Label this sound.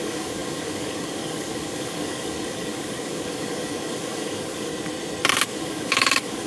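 nail gun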